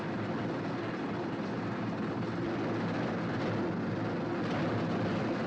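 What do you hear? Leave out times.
Cat compact track loader running hard, driving its hydraulic wheel saw attachment as it cuts through pavement.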